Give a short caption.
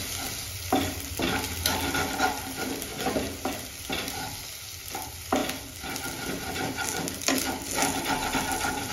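Eggs and sausage slices sizzling in a nonstick frying pan, with a wooden spatula scraping and stirring them in repeated strokes.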